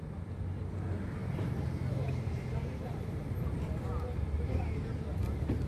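A truck engine idling with a steady low hum, under indistinct talk from a group of people.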